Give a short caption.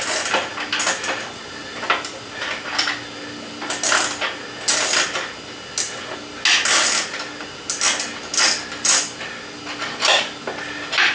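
Hand tools working on metal bolts and hardware: a long run of irregular sharp metallic clicks and clinks, sometimes singly, sometimes in quick clusters.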